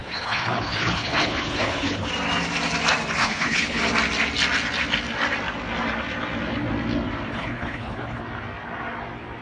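Three Blue Angels F/A-18 jets passing in formation: the jet engine roar swells to a crackling peak about three and a half seconds in and then fades away, with a high whine dropping in pitch as they go by.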